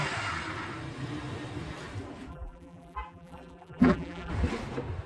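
Homemade table saw's circular-saw motor switched off and winding down: its hum falls in pitch and the blade's whir fades over about three seconds. A brief squeak comes near the middle, then a sharp knock a little over three and a half seconds in and lighter knocks as wood is handled on the table top.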